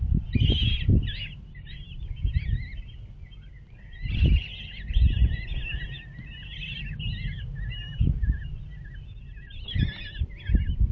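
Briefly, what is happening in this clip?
Common kestrel chicks begging for food in the nest box, giving bursts of rapid, high chirping calls while the female feeds them. Low thumps and rumbles from the birds moving about in the wooden box come in now and then.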